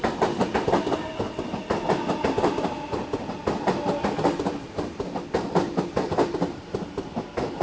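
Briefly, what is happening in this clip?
Sydney Trains Waratah (A-set) double-deck electric train passing close by over the points, its wheels clacking over rail joints and crossings.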